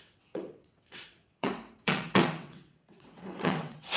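Dry raw rice poured from a bowl into a plastic blender jar in a series of short rattling pours, about eight in all, the loudest near the end, with the plastic jar handled at the top.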